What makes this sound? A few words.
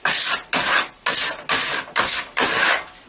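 trowel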